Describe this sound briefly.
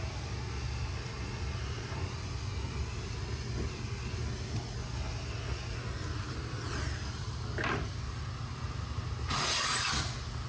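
Steady low drone and hiss of a carpet-cleaning vacuum pulling air through a blue hose.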